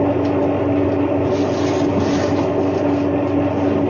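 Rustling and crackling as an orchid's bare, dry aerial roots and the paper packing around them are handled, thickest around the middle, over a steady low hum.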